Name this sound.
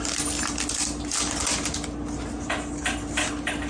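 booster pack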